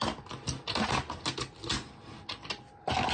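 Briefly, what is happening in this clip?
Die-cast toy subway cars being handled and set down on a desk.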